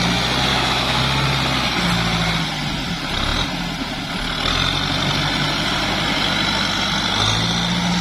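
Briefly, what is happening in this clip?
Kubota tractor's diesel engine working hard in deep mud, its pitch rising and falling again and again as the throttle is opened and eased.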